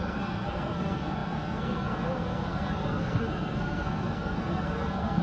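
Busy street-stall ambience: a steady low rumble with a murmur of voices, over oil bubbling in a large karahi as potato slices and pakoras fry.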